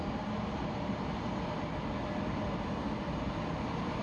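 CAF metro train running steadily between stations, heard from inside the car: an even rail rumble with a low hum.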